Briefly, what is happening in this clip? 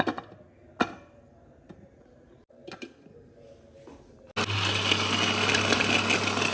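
A few light knocks.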